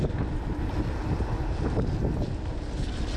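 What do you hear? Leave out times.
Mountain bike riding down a wet, muddy trail: wind buffeting the on-board camera microphone over a steady rumble, with many small knocks and rattles from the bike going over roots and rough ground.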